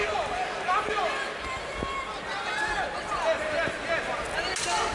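Boxing arena crowd noise with scattered shouts from around the ring, then three sharp smacks in the last second and a half.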